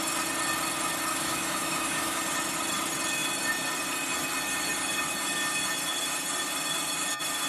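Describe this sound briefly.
Storm Vulcan Blockmaster 85B surfacing machine decking a warped Willys F134 cylinder head: its rotating cutter head takes a light cut across the deck face. The sound is a steady scraping machining noise with several steady whining tones, even throughout.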